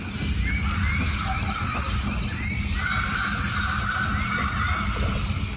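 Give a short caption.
Male wild turkeys (gobblers) gobbling, faint, in several separate bouts: the spring breeding-season call of the toms.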